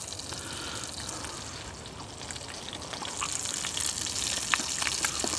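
Minute steak sizzling in oil in a frying pan over a gas burner: a steady hiss with sharp crackles and spits that grow louder about halfway through.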